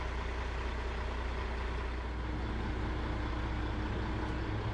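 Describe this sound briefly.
Crane truck's diesel engine running steadily.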